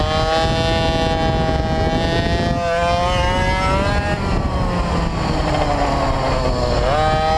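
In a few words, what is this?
motorcycle engine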